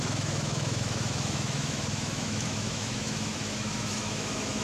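A motor vehicle's engine running steadily: a low drone over a continuous hiss.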